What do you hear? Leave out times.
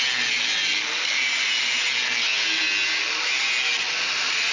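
Metalwork repair on cracked old farm equipment.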